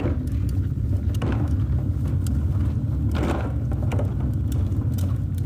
Sound effects > Other mechanisms, engines, machines
Trash Can Wheels Rolling
Trash can on wheels being rolled across pavement. Great by itself, or could be processed and pitched down to create spaceship rumble, or giant rolling stone or boulder (Indiana Jones-style).
boulder, field-recording, foley, garbage, Indiana-Jones, pavement, rock, roll, rolling, wheel, wheels